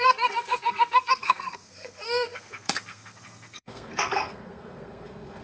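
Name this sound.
baby laughter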